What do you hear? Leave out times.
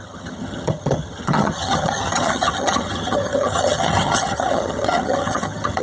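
Pliers and fingers working loose the nuts that hold a car's tail-light housing.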